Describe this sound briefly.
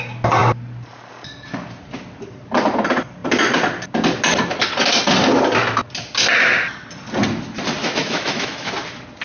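Household clatter of things being handled at a bathroom sink.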